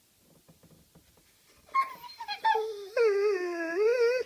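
Dog crying out: a short yelp about two seconds in, then a long wavering whining howl that dips and rises in pitch and cuts off suddenly near the end. The dog is fretting at workers on the roof.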